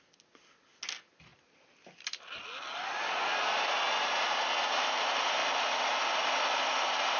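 Heat gun blowing hot air. Its fan whines up to speed about two seconds in, runs steadily, then winds down and stops near the end, warming the adhesive that holds the phone's vibration motor to the middle frame. Two sharp clicks come before it starts.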